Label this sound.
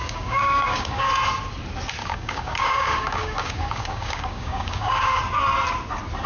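chicken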